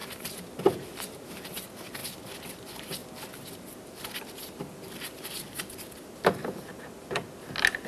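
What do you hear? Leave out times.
Phillips screwdriver turning screws out of a car's plastic interior door handle: faint, scattered clicks and scrapes, with a few sharper clicks.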